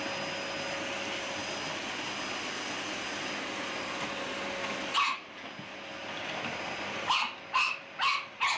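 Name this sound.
dog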